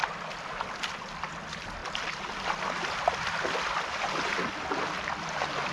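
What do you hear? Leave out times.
Shallow sea water lapping at the shore, a steady trickling hiss dotted with many small splashes.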